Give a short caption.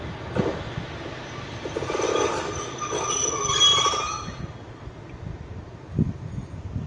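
PKP Intercity EP07 electric locomotive running light at walking pace, its wheels rumbling on the rails.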